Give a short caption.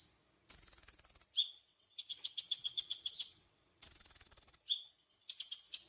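A male Van Hasselt's sunbird (kolibri ninja) singing loudly.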